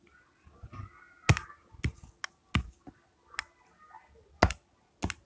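Stylus tapping on a tablet touchscreen: a handful of sharp, irregularly spaced clicks.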